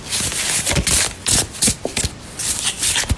Sound effects > Objects / House appliances
kāršu maisīšana / card shuffling
item, closeup, recording, household